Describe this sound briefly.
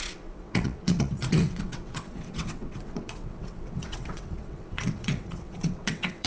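A screwdriver working the cover off a two-pole AC contactor: a run of irregular small clicks and plastic-and-metal handling knocks, with a few louder thuds.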